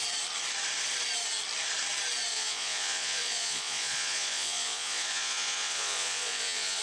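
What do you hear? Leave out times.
Handheld angle grinder with an abrasive disc grinding a steel knife blade made from a chainsaw bar.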